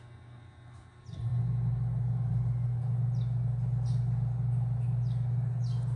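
A loud, steady low mechanical hum, like a motor or engine running, starts suddenly about one and a half seconds in and holds unchanged, with faint short high chirps now and then over it.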